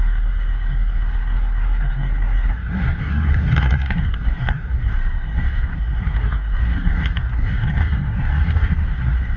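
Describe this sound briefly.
2014 Ski-Doo MXZ 600 snowmobile running under way, its engine note steady.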